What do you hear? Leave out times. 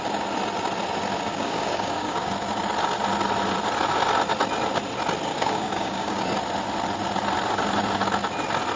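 CNC milling machine cutting a pocket in an aluminium plate with a small end mill.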